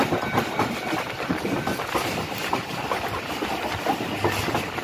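Passenger train coaches running at speed, heard from aboard: a steady rumble and rattle with wheels clicking over the rail joints.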